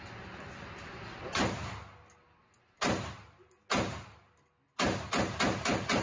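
AR-15 rifle firing .223/5.56 rounds with reverberation: a single shot, two more about a second apart, then rapid semi-automatic fire at about three shots a second.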